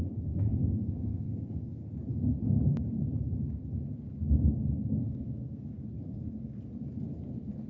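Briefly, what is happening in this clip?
Rolling thunder rumbling low and long, swelling and easing.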